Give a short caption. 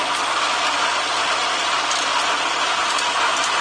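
Kubota ARN460 combine harvester's diesel engine running steadily, with faint clicks and scraping as a hand tool rakes straw out of the threshing drum's wire concave.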